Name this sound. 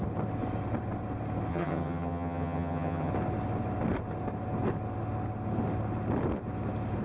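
boat engine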